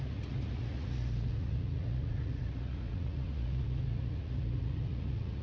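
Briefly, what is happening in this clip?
Automatic car-wash water spray hitting the car's windshield and body, heard from inside the cabin as a steady wash of noise over a steady low rumble.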